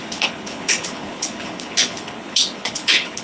Wittekindstraße, Hameln, Germany DROPS OF MELTING SNOW & CITY SOUNDS (3D Ambisonics Audio) - DROPS OF MELTING SNOW & CITY SOUNDS (3D Ambisonics Audio)
DROPS OF MELTING SNOW & CITY SOUNDS (3D Ambisonics Audio).
Inside the recording is the ambulance car, when it was driving in the neighborhood and the car passing by in close distance from the mic stand. Drops of Melting Snow felt from the roof on the street just 2m away from the mic.
ZOOM H3-VR Ambisonics Microphone